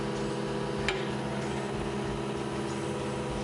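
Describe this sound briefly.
Mini excavator's diesel engine running steadily with its hydraulics working as the newly fitted thumb is opened and closed, cycling oil through the new lines to purge air from the thumb circuit.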